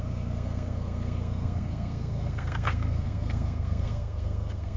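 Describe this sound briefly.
Diesel engine of a Sonalika tractor running steadily under load as it pulls a heavily loaded trailer, a low, even drone.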